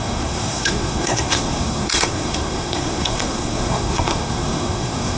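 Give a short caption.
Keys clicking as a command is typed.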